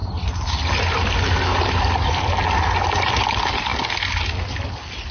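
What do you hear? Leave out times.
Soaked rice and its milky water poured from a pot into a metal colander, the water splashing and draining through.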